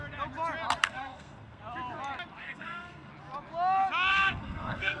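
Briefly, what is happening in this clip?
Lacrosse players and sideline teammates shouting short calls during play, several voices overlapping.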